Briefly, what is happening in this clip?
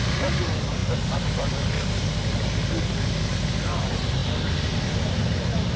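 Republic Seabee amphibians' single pusher piston engines running as the planes taxi on the water, a steady low rumble, with scattered voices over it.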